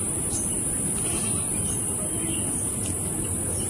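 A steady high-pitched hiss, with a few faint scratches of a needle and wool yarn being drawn through coarse jute cloth.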